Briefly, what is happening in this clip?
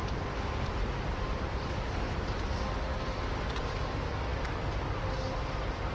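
Ferry Etretat's engines running steadily: a continuous low rumble with a faint steady hum above it.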